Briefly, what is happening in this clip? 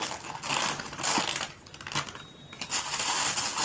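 Plastic packaging wrap crinkling and rustling in irregular surges as wrapped parts are handled and pulled out of a foam packing tray.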